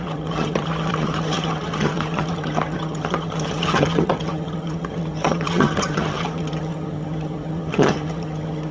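Hand rummaging through a clear plastic storage box of lace and ribbon: scattered plastic clicks, knocks and rustles, the loudest about four, five and a half and eight seconds in, over a steady low hum.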